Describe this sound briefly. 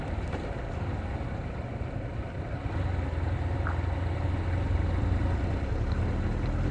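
Motorcycle engine running under way with road and wind noise.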